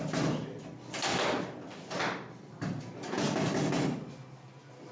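Table football in play: the ball and the rod handles knock and clatter against the wooden table, with a run of sharp knocks, the loudest about a second in and a cluster of them around three and a half to four seconds.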